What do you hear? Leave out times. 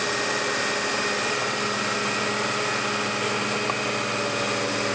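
Caterpillar 963B track loader's diesel engine running steadily at a fixed speed.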